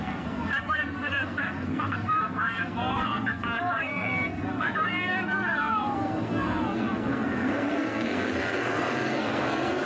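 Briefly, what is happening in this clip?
Dirt-track modified race cars running in a pack, their V8 engines rising and falling in pitch as they pass.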